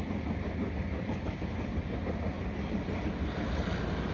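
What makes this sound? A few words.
passenger train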